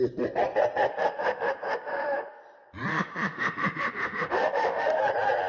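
Loud laughter, a rapid run of 'ha-ha' pulses in two long bouts with a short pause for breath about two and a half seconds in; it starts abruptly.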